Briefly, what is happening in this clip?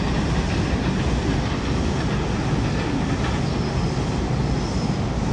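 An R142 subway train running away along an elevated steel line, its wheels rumbling on the rails with a few faint, brief high squeals. The sound slowly fades as the train recedes.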